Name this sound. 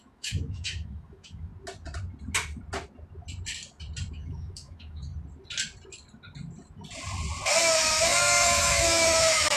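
drill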